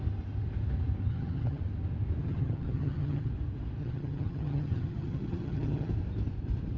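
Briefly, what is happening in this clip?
BNSF double-stack container train's loaded well cars rolling past: a steady heavy rumble of steel wheels on rail with clacking over the rail joints.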